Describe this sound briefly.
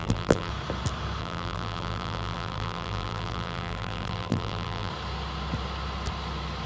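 Diesel engine of heavy tree-service equipment running steadily at a constant speed, with an even low throb. A few short knocks or clicks come over it.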